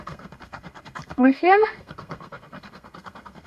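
Instant lottery scratch card's coating being scratched off in rapid, repeated short strokes.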